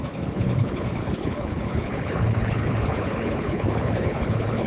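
Bus engine running steadily under way with a low hum, mixed with road and wind noise through an open window.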